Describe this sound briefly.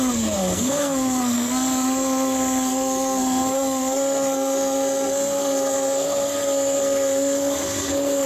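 Vitamix blender switched on and turned up.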